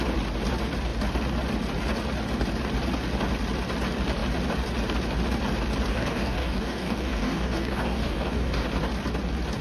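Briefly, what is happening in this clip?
Rain pattering steadily on a car's windshield and body, heard from inside the car, with a steady low rumble underneath.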